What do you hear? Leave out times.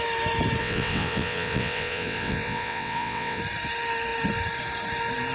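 Steady high whine of an air-driven fiberglass chopper spray gun, running continuously as it chops glass strands into the sprayed roofing emulsion, with irregular low rumbles underneath.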